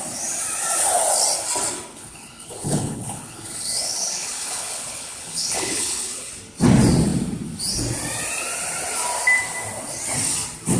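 Turnigy 5.5T brushless motor of a TLR 22-4 2.0 electric RC buggy whining, rising in pitch again and again as the car accelerates and falling off between. A few louder bursts break in, the loudest about halfway through.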